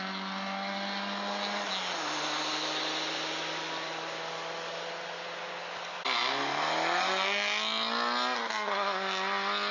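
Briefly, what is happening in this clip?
Rally car engines driven hard: the pitch climbs, drops back at each gear change and climbs again as the cars accelerate past and away.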